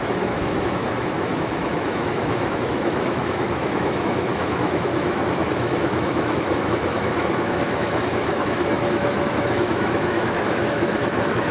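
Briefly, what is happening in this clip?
GE/Fitchburg horizontal spline and pinion hobber running under power: a steady mechanical drone from the motor and gearing, even and unbroken, with a faint steady tone in it.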